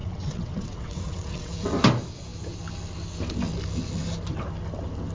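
Honda 225 outboard idling with a steady low hum while the boat sits on the spot. About two seconds in there is a short, loud knock.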